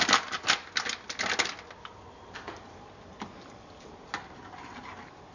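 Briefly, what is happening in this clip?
Dry yellow rice grains poured from a packet into boiling water in a stainless steel saucepan, rattling and pattering with a brief hiss.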